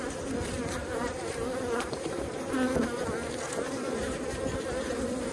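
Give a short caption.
Honeybees buzzing over an open hive: a steady, low hum of many bees.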